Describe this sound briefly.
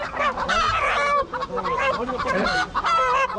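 Many chickens clucking and calling over one another, a dense, continuous chorus of overlapping squawks and clucks.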